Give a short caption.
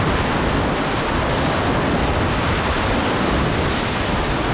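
Loud, steady rush of a class IV whitewater creek rapid heard from the cockpit of a kayak at water level, with an uneven low rumble underneath.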